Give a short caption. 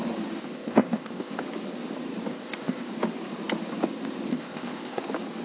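A microfiber towel rubbing on a leather car seat, with scattered light clicks and knocks from handling.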